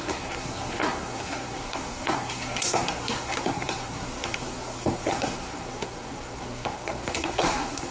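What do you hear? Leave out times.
Irregular small clicks and taps of metal on metal and plastic as a pick and brass pin are worked into a vacuum canister's latch mount, lining up the latch, its spring and the pin holes. A faint steady hum lies underneath.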